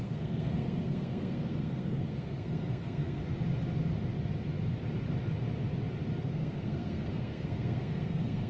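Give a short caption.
Automatic tunnel car wash heard from inside the car.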